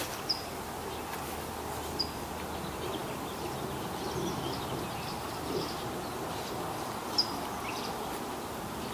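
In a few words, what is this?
birds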